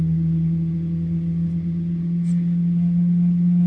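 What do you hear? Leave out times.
A Boeing 777-300ER's GE90-115B turbofans starting up, heard from inside the cabin.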